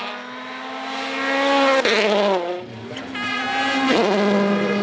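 Hyundai i20 WRC rally car's turbocharged engine at high revs, climbing in pitch as it approaches, then dropping in pitch as it goes by about two seconds in. A second rally car's engine comes in loud at high revs a little after three seconds.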